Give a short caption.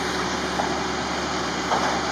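Fire tender's engine running steadily: a constant low hum under a wide hiss.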